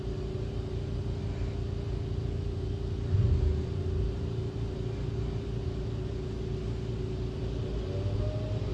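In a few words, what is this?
rumble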